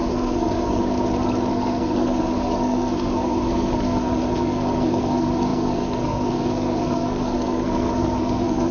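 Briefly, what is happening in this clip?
Steady hum of a motor running at constant speed, one unchanging pitch with a buzzy edge.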